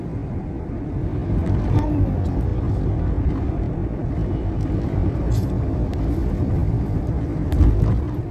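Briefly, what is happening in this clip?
Steady low rumble of road traffic.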